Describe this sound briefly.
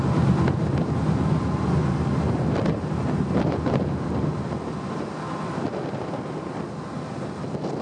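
Wind noise on the microphone over the steady rush of the sea from a car ferry underway.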